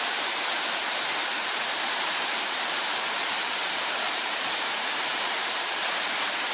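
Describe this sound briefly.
Mountain waterfall in full flow after rain, heard close up from the foot of the falls: a steady, loud rush of falling water that does not change.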